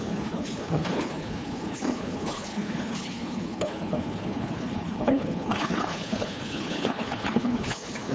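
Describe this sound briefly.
PET bottle blow molding machine running: a steady mechanical din with repeated clunks and clicks, light clinks, and two long hissing blasts of compressed air venting.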